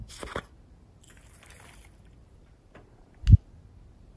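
Small plastic slime pots being handled close to the microphone: a short scraping rustle at the start, a longer softer scrape from about one to two seconds in, and a single soft low thump about three and a half seconds in.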